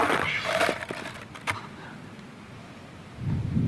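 Skateboard clattering onto asphalt during a kickflip attempt: loud deck-and-wheel impacts right at the start, then a single sharp clack a little later. Near the end the wheels rumble low as the board rolls over the asphalt.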